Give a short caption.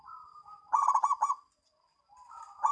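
Local zebra dove (perkutut) cooing: a couple of soft notes.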